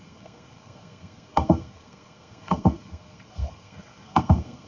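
Three pairs of sharp clicks about a second apart, each pair a computer mouse button pressed and released.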